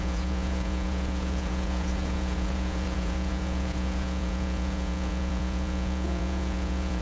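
Steady electrical mains hum, a low constant drone with an overtone, carried on the audio feed.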